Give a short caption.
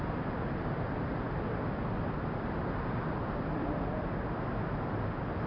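Large waterfall pouring close by: a loud, steady rush of falling water with no pauses.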